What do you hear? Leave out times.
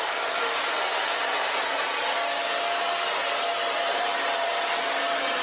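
Handheld salon hair dryer running steadily on wet curly hair: a rushing blow of air with a steady high whine over it.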